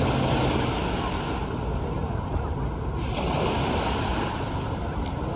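Small Lake Michigan waves lapping and splashing along the shore, with wind buffeting the microphone. A low steady hum stops about half a second in.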